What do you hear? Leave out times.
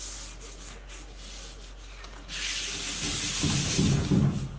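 Hand-sanding a cabinet's lacquered wood finish with sandpaper, in runs of quick back-and-forth strokes with short pauses between them. This is the smoothing of the dried sealer coat before the next coat goes on.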